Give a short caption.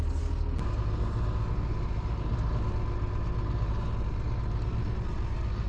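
Farm tractor engine running steadily.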